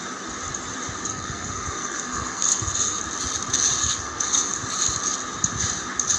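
Irregular crackling and rustling of a foil-lined bag of raw basmati rice being handled, the dry grains shifting inside, over a steady hiss. The crackling starts about two and a half seconds in.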